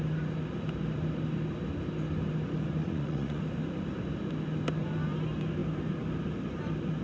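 Airbus A320 cabin noise while taxiing: the engines running at a steady low hum under a constant rush of noise, with a single sharp click about halfway through.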